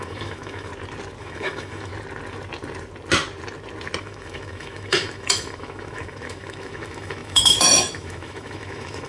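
A metal spoon stirring noodle soup in a stainless-steel saucepan, clinking against the pan a few times over a faint steady background. The loudest clatter comes near the end.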